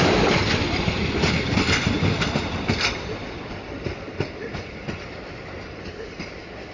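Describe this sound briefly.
Passenger coaches rolling away over the rail joints.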